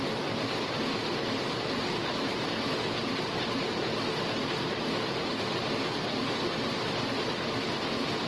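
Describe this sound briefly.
Heidelberg sheetfed offset printing press running steadily, a continuous even mechanical noise from its turning rollers and sheet-feeding mechanism.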